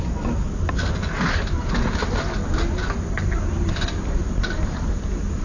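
Outdoor ambience: a steady low rumble with scattered small clicks and taps, and faint voices in the background.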